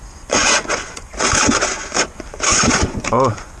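Enduro dirt bike being started and failing to catch: three short start attempts of about half a second each, with no running engine until afterwards.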